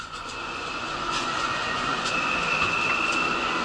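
Ferry passenger elevator starting and running upward: a knock just after the start, then a steady mechanical hum with a high whine that builds over the first couple of seconds and holds, with a few light clicks.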